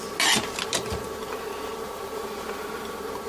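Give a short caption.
Small scissors snipping heat-shrink tubing.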